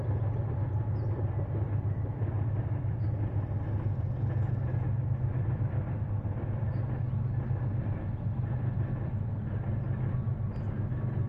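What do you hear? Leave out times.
Distant diesel freight locomotives working as the train approaches, a steady low rumble. These are 3TE10M units with 10D100 two-stroke diesel engines.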